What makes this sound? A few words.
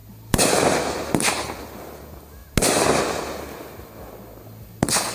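fireworks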